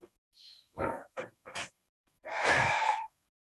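A person breathing audibly: a few short breaths about one to two seconds in, then one long sighing exhale, the loudest sound, lasting just under a second.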